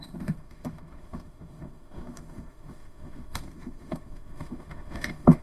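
Small clicks and scratches of a screwdriver and button cells being pushed into a plush toy's plastic battery holder. A sharper click comes near the end.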